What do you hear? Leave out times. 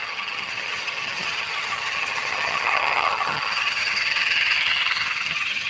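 Model railroad train running past close by: the locomotive's running sound swells as it goes by and eases as the cars follow, with a thin steady high whine over it.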